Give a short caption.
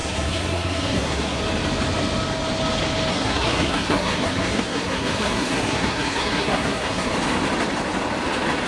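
A freight train led by two Norfolk Southern GE C40-9W diesel locomotives approaches and passes.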